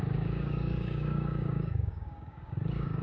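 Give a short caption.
Motorcycle engine ticking over with a fast low chugging.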